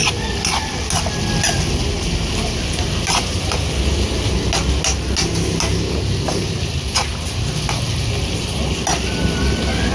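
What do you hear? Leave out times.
Metal spoon stirring sliced coconut heart in a nonstick frying pan, with sharp irregular clicks of the spoon against the pan over a steady sizzle.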